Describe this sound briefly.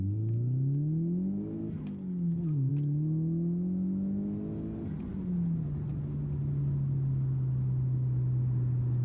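Nissan Silvia PS13's turbocharged SR20DET four-cylinder, heard from inside the cabin. It runs at a steady cruising drone.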